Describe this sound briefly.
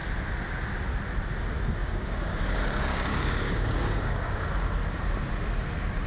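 Steady outdoor background noise with a deep rumble and hiss, like distant traffic or wind on the microphone.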